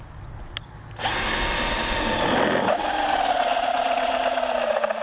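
Smash cordless drill with a hole saw cutting through sheet steel, starting about a second in: a loud grinding hiss with a whine that slides steadily down in pitch.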